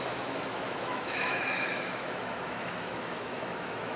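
Steady background noise of a large indoor horse-show arena, with one short high-pitched squeal about a second in.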